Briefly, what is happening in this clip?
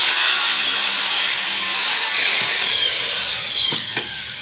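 Corded circular saw cutting an angle across a wooden deck board, running steadily under load.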